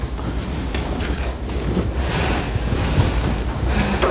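A low, steady rumble with faint, scattered higher noise over it.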